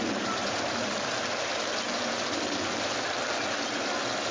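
Curry gravy simmering in a kadai over a gas burner: a steady sizzling hiss with faint crackles.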